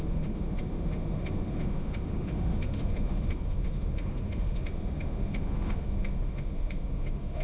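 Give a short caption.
Motorhome driving on the highway: a steady low rumble of engine and road noise.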